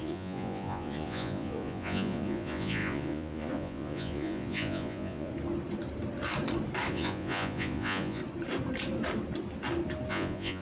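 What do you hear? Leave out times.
Close-up eating sounds.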